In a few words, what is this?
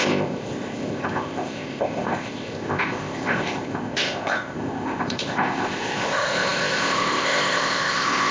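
heat gun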